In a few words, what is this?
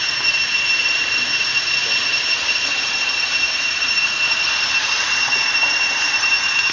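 insects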